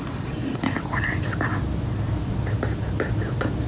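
A faint whisper, then three light clicks about half a second apart near the end.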